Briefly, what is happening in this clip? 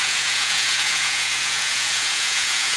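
Battery-operated Trackmaster toy trains running on plastic track: a steady whirring of small electric motors and gears.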